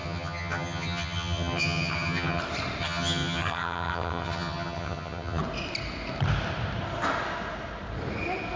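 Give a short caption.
Table tennis ball clicking off rackets and the table in fast doubles rallies, with several points played.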